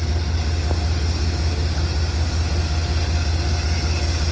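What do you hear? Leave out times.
Amtrak GE Genesis diesel locomotive's engine rumbling low and heavy as the passenger train comes in with faint high squeals from the wheels.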